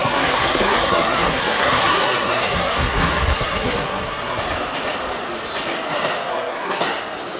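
A JR E231 series 500 commuter train pulling out of the platform and accelerating away. Its traction motors give a steady whine over the rolling noise, and the wheels thump over rail joints about two and a half seconds in. The sound fades as the train recedes.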